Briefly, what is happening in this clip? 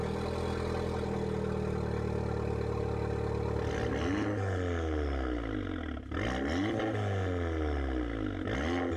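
Audi S1's 2-litre turbocharged four-cylinder engine running through its exhaust. It idles steadily.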